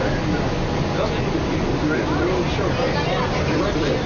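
Monorail car running, a steady low rumble from the train in motion, under indistinct chatter of passengers' voices.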